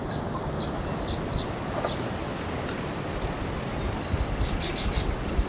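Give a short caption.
Small birds calling.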